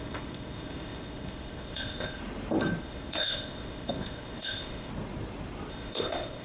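Paintbrush clinking against a small glass ink jar: about six light taps, each with a short glassy ring, over roughly four seconds.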